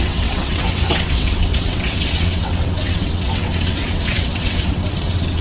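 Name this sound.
garden hose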